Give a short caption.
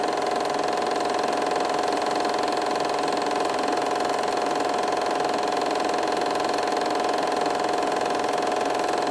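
8mm film projector running with a steady whirr and hum, unchanged throughout.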